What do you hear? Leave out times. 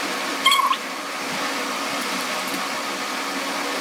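Short, high, pitched animal calls, cat-like.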